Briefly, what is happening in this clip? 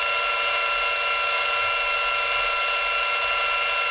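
Eerie horror-film drone.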